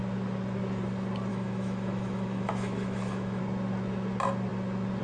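Steel knife and fork cutting a bacon-wrapped chicken thigh on a ceramic platter, with two short clinks of metal on the plate, a little before halfway and about a second before the end. A microwave oven hums steadily underneath.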